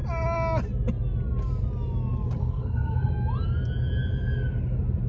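Emergency-vehicle siren wailing, its tone falling slowly, then sweeping back up about two-thirds through and fading. It is heard from inside a moving car over steady road rumble.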